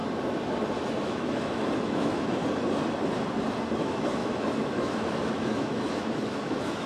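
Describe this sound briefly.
Freight train of autorack cars rolling past: a steady rumble and rattle of wheels on the rails, with a few sharp knocks scattered through it.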